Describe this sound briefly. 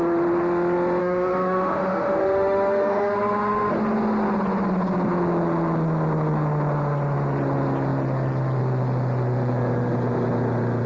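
Race truck's engine heard from inside the cab at racing speed.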